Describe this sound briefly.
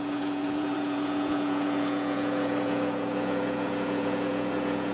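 Bosch AXT Rapid 2200 electric garden shredder running at a steady speed without cutting out, now that the loose magnet on its motor shaft has been put back and glued.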